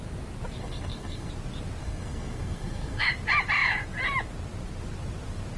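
A red junglefowl (wild jungle chicken) rooster crows once, a short four-part crow lasting about a second, its last note bending down. It is preceded by a quick run of faint clucks.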